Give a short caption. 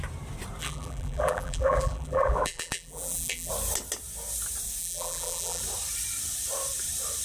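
Margarine sizzling as it melts in a hot wok, with sharp metal clicks of a spoon knocking against the pan.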